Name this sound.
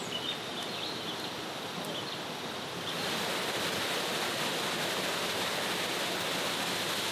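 waterfall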